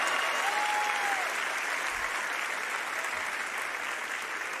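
Large audience applauding after a punchline: steady clapping, loudest at the start and slowly dying down, with a brief whistle about a second in.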